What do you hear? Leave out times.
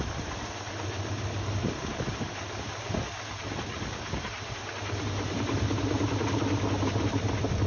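GE Profile top-load washing machine spinning a load of towels.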